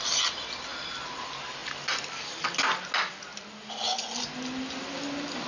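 Dishes and spoons clinking: a soft knock, then three sharp clinks close together a little over one and a half seconds in.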